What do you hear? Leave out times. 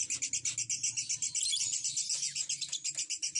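Fischer's lovebirds chattering.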